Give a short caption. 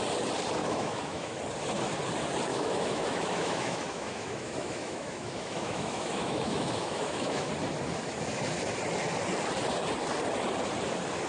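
Rough sea in a windstorm: waves surging and breaking, with wind buffeting the microphone.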